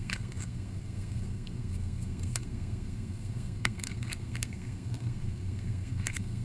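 Scattered light clicks and taps of small metal parts in a Glock 23 Gen 4's polymer frame as the trigger mechanism housing is worked loose, over a steady low hum.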